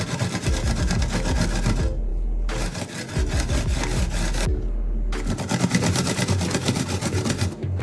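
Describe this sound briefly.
A garlic clove being grated on a flat stainless-steel grater.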